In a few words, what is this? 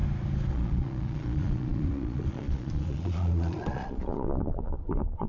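water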